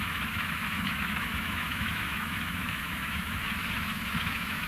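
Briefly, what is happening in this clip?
ROPA Maus 5 sugar beet cleaner-loader working steadily: a low engine drone under a continuous rushing rattle of beets running through the cleaning rollers and up the loading conveyor into a truck.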